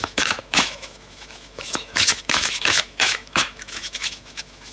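A deck of oracle cards being shuffled by hand: quick, irregular slaps and flicks of the cards in two bursts, with a short pause about a second in and a quieter stretch near the end.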